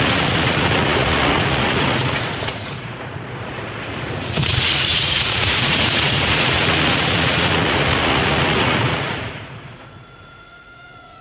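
A loud, steady roar that dips about three seconds in, surges again, then dies away about nine seconds in, leaving several whining tones that slowly fall in pitch.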